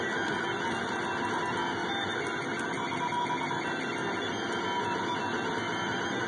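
SeeMeCNC Orion delta 3D printer running steadily, its stepper motors and fan making a continuous whirr with faint tones that shift a little as the print head moves.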